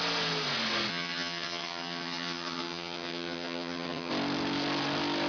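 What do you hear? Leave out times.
Drag boat's racing engine running hard at high revs.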